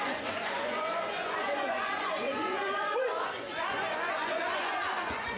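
Crowd of spectators' voices in a hall: many people shouting and calling over one another during a kickboxing bout, with a sharp smack near the end.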